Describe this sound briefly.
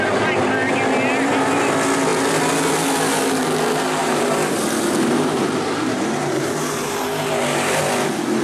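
A pack of dirt late model race cars, V8 engines running hard around the oval, loud and steady, the engine pitch rising and falling as the cars accelerate and lift through the turns.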